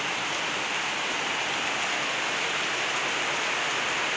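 Torrential rain falling steadily, an even hiss of a heavy downpour.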